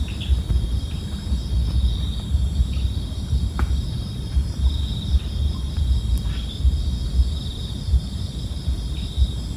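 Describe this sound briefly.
Crickets and other night insects chirping steadily in a high, overlapping trill.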